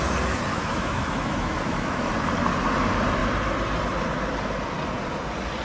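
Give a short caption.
A car passing close by and driving off down the road.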